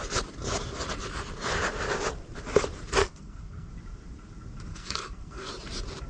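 Hands turning and gripping a rolled closed-cell foam pad tied with paracord: irregular rubbing and crunching scrapes of skin and cord on the foam, with two sharp clicks about three seconds in.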